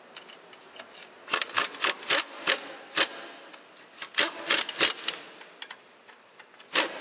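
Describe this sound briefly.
Impact wrench running in about five short bursts of rapid clicks as it drives in the mounting bolts of a sweeper's broom bearing plate.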